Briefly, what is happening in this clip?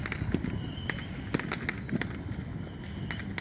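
Fireworks and firecrackers going off in a quick, irregular run of sharp cracks and pops over a steady low rumble.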